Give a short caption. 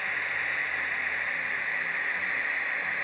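Märklin HO-scale E 93 electric locomotive model running along the track with a steady hiss.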